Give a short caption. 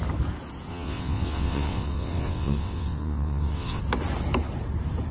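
Insects keeping up one steady high-pitched trill, over a low rumble.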